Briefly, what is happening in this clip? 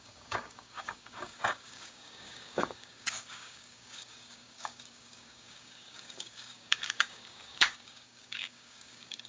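Small metal clicks, taps and a few scrapes as a pump-action .22 rifle is handled and taken apart with a screwdriver.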